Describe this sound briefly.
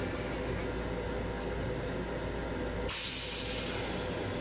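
M7 railcar toilet with a stainless-steel bowl flushing.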